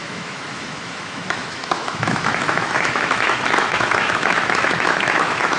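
Steady hiss of room noise, then scattered claps about one and a half seconds in that swell into steady applause from a group of seated people.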